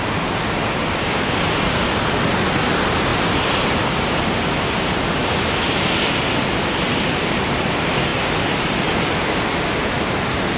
Rinckenhof, Zweibrücken, Deutschland - Sunday Morning
metalabor Wintercamp auf dem Rinckenhof / Zweibrücken
Rheinland-Pfalz, Deutschland, 23 February